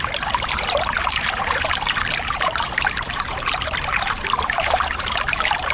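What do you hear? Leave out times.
River water flowing steadily, with a dense patter of small splashes.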